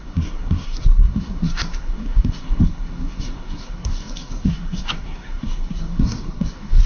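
Marker pen writing on a whiteboard: a faint run of short, separate pen strokes as an equation is written out.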